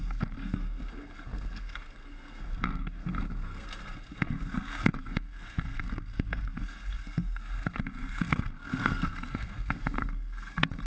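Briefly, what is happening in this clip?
PGO off-road buggy's engine running under way over a rough dirt track, its revs rising and falling, with frequent knocks and rattles as the chassis jolts over bumps.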